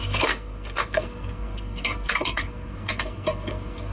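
Parts of a manual multi-chopper being fitted together: hard plastic lid and blade assembly clicking and knocking against the clear plastic bowl in a series of irregular clicks and clatters.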